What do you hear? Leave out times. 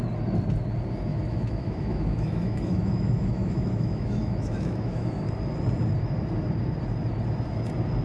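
Steady road and engine noise inside a moving Renault car's cabin at highway speed.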